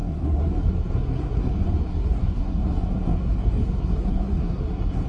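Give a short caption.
Steady low drone of a fishing ship's engine and machinery.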